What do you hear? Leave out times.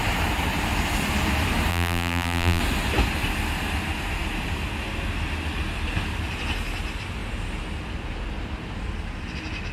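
Great Western Railway Class 165 Turbo diesel multiple unit pulling away from the platform under power: its diesel engines run loud and low.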